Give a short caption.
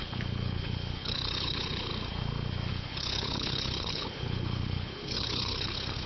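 Domestic cat purring close up.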